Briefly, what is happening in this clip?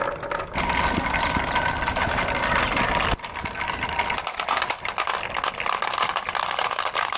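Marbles rolling down a carved wooden track, rattling through its cups with dense, uneven clicks against the wood and each other over a rolling rumble.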